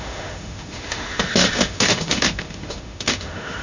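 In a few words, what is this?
makeup items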